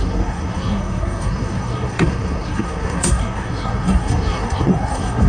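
A few scattered clicks and knocks of hands working a coolant hose onto the plastic coolant overflow tank's fitting, over a low steady hum.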